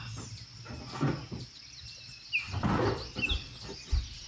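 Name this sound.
kitchen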